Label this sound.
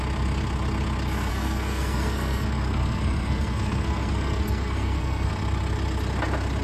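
tractor engine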